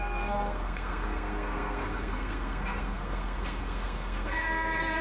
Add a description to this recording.
Outdoor at the railway tracks nearby the main station during the documenta 13. The sound of a sound installation by Susan Philipsz accompanied by the sounds of incoming trains. soundmap d - social ambiences, art places and topographic field recordings